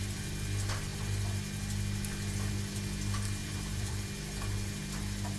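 Washing machine running: a steady motor hum with a low throb that swells and fades about every two-thirds of a second, and scattered faint clicks.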